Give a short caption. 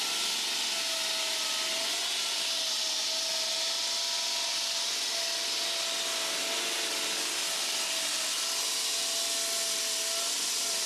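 Hydraulic diamond wall saw cutting reinforced concrete, running steadily: a constant whine over a loud hiss.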